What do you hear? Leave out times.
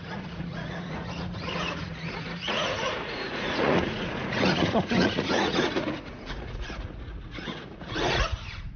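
Traxxas E-Maxx RC monster truck with a single VXL 3500kV brushless motor, run on a 4S LiPo, driving hard: its high-pitched motor and drivetrain noise rises and falls in pitch as it speeds up and slows down.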